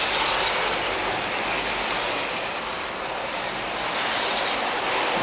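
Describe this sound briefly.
Märklin model train running along its track, a steady whir and rattle of motor and wheels on the rails.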